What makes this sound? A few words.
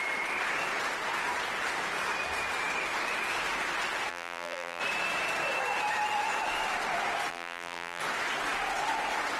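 applause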